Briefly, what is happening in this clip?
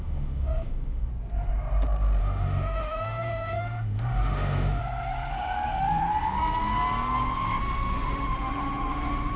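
Inside the cabin of a BMW 135i (E82) driven hard on track.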